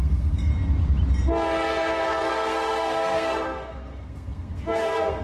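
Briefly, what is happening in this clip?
Six-axle diesel freight locomotive approaching with its engine running low, sounding its horn in the grade-crossing pattern: two long blasts, one short, one long.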